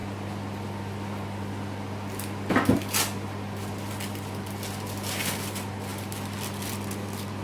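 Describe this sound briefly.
A steady low hum with a few scattered knocks and clatters of kitchen things handled on a table.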